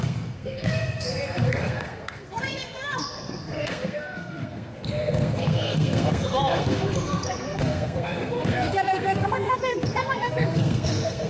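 A basketball bouncing on a hardwood gym floor during play, with short knocks scattered through, under a steady mix of players' and spectators' voices echoing in a large gym hall.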